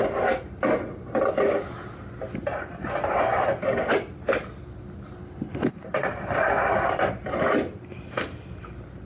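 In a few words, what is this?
fingerboard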